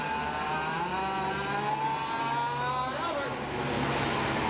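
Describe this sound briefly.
Lockheed C-130 Hercules with four turboprop engines flying low overhead, a loud drone with a high whine. The whine rises slowly.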